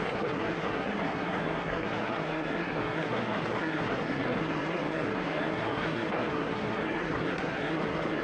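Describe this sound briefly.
Heavy-duty wrecker's diesel engine running steadily, a constant drone with a steady low hum.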